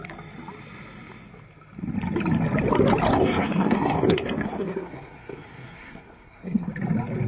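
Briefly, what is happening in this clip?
Scuba diver breathing underwater through a regulator.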